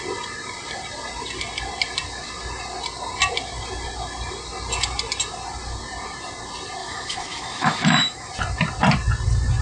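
Light, scattered metallic clicks and clinks of small steel valve parts and hand tools being handled on a transmission valve body, with a few louder knocks and clatter about eight seconds in.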